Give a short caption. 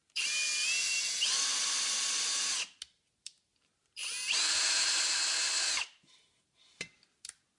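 Cordless drill spinning a tractor cylinder-head valve against its seat, lapping it in with fine grinding compound.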